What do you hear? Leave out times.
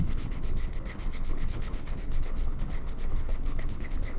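Felt-tip marker scribbling on paper in rapid, evenly repeated back-and-forth strokes, colouring in an area.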